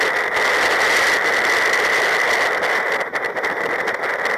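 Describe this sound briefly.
Steady rushing noise of strong wind and rough, breaking sea around a sea kayak, a constant hiss with no pauses.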